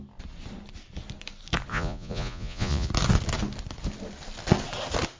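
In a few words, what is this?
plastic wrap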